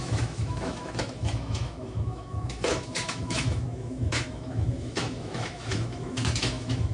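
Scattered light clicks and taps from a strip of wallpaper being handled and pressed flat on a tiled counter, a few sharper than the rest, over a low steady hum.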